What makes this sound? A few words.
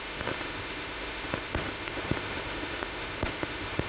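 film soundtrack noise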